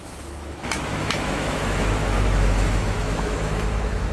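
An engine running close by: a low rumble that begins with a sharp click about half a second in, swells to its loudest in the middle, and cuts off suddenly near the end.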